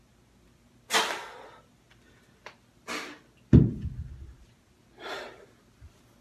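Hard, breathy exhalations after a kettlebell set, four of them about two seconds apart. Just before the midpoint the kettlebell is set down on the floor with a heavy thud, the loudest sound.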